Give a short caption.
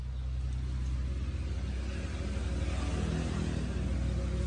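A motor vehicle's engine running steadily, a low rumble.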